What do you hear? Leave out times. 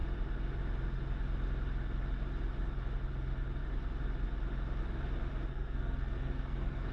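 Single-engine light aircraft's engine and propeller droning steadily, heard from inside the cabin in flight.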